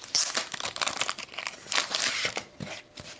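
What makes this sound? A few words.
plastic packaging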